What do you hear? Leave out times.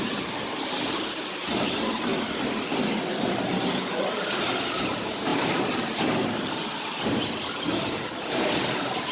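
Radio-controlled 2wd short course trucks racing on a polished concrete floor: electric motors whining and tyres squealing.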